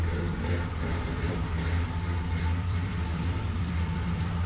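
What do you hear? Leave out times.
An engine idling loudly and steadily with a low, even rumble; it sounds damn good.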